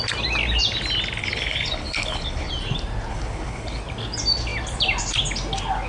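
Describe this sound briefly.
Birds chirping and twittering, with a few sharp clicks scattered through, over a faint low background hum.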